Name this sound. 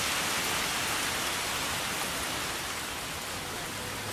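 rain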